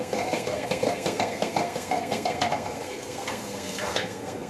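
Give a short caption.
Chicken and rice frying in a wok over a high gas flame, sizzling steadily while a metal ladle stirs and scrapes it, with repeated clanks of ladle on wok.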